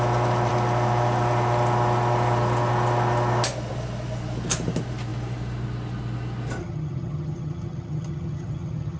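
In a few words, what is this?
lathe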